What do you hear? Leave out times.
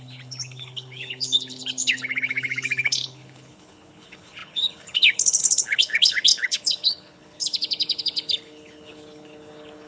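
Common nightingale singing: four phrases of rapid repeated notes and trills, with short pauses between them.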